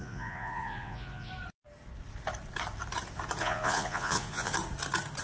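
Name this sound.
whisk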